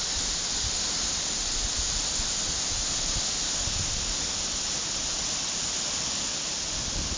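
Waterfall plunging into its pool: a steady, hissing rush of falling water, with a few brief low bumps.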